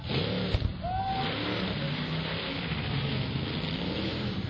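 Monster truck engine revving hard and running loud as the truck drives up over a row of cars, with a short thump a little under a second in.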